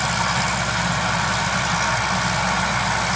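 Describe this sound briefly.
Landini 8860 tractor's Perkins 4.1-litre four-cylinder diesel running steadily under load while its rear rotary tiller churns dry soil.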